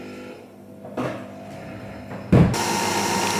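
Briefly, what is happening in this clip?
A couple of soft knocks.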